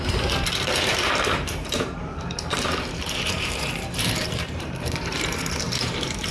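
Plastic toy trains and track pieces being handled and set down: scattered clicks and rattles, busiest about a second in.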